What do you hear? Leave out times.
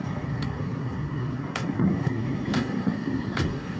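Busy outdoor background with a motor vehicle engine running.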